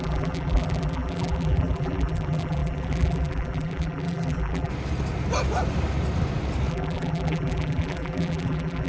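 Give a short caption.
Steady low road and engine rumble of a car driving, heard from inside the cabin.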